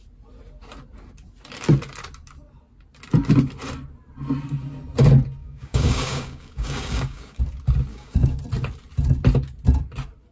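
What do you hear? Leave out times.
Strawberries being washed at a kitchen sink: knocks and rustles of the fruit being handled in a stainless mesh colander over a glass bowl.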